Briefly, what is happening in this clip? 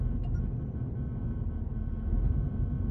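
A 480 hp truck's diesel engine running at low speed, heard from inside the cab as a steady hum.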